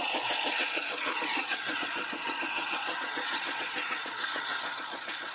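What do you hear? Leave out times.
Great Western Railway steam railmotor No. 93 working past: a steady rush of chuffing steam exhaust and wheels running on the rails.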